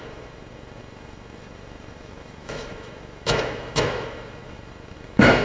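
Mostly quiet, with a few faint, short handling sounds of a vape coil head being screwed into the Kanger Subtank's metal base; the loudest, a brief click, comes about five and a half seconds in.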